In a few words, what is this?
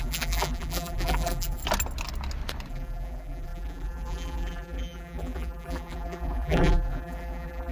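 car keys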